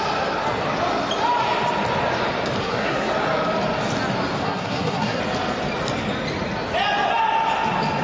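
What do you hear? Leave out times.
Indoor futsal match heard in a large echoing hall: the ball being played and knocked about on the court, under a constant wash of crowd voices with several held calls or shouts standing out.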